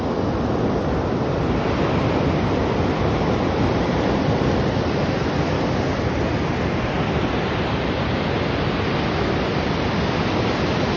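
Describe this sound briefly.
Ocean surf washing up the beach.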